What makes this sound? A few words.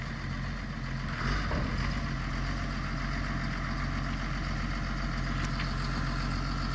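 forwarder engine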